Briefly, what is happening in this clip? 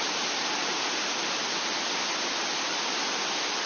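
Electric angle grinder with an abrasive disc cutting grooves into a hard river-stone mortar, a loud steady grinding hiss.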